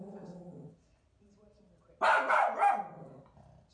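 Chihuahua barking: three quick, sharp, loud barks a little past two seconds in. The dog is barking at an inflatable Santa it dislikes.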